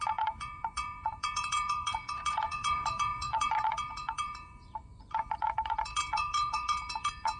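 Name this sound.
animal bell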